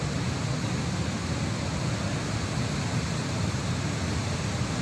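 Steady, loud rush of a muddy flash flood (debris flow) surging down the channel and against a bridge, a dense low-heavy roar of fast water with no let-up.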